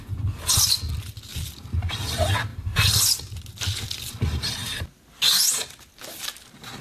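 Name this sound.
hand plane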